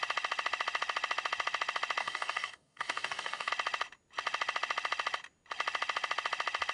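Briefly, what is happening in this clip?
Airsoft PKM machine gun firing full-auto bursts, a rapid even buzzing rattle.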